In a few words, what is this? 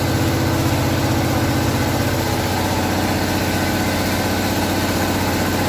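engine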